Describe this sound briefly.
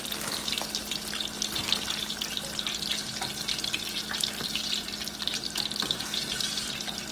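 Samosas deep-frying in a saucepan of hot oil: steady sizzling and crackling.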